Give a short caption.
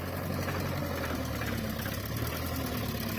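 Tata TH86 backhoe loader's diesel engine running under work, revving up and settling back several times, with a few abrupt breaks in the sound.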